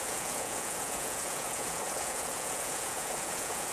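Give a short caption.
Steady rain falling on the leaves of garden trees and shrubs, an even hiss that holds without a break.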